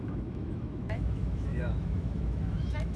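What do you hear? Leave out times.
Airliner cabin noise in flight: a loud, steady low rumble of engines and airflow heard from inside the cabin, with faint voices in it.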